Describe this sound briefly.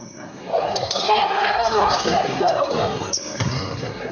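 Echoing gym noise at a pickup-style basketball game: voices of players and onlookers, a basketball bouncing on the hardwood floor, and short high sneaker squeaks.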